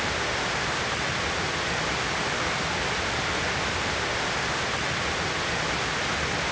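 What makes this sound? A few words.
ambient noise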